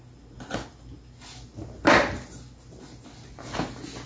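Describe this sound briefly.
Cardboard camera box being slid out of its sleeve and handled: a few soft knocks and scuffs.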